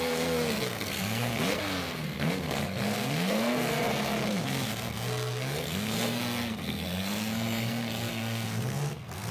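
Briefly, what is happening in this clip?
Demolition-derby compact cars' engines revving up and falling back over and over, with more than one engine running at once.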